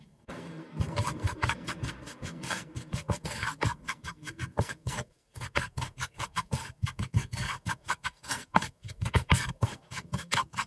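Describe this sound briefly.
Wooden spatula scraping and stirring dry curry powder and ground black pepper around a frying pan in rapid back-and-forth strokes as the spices are dry-roasted.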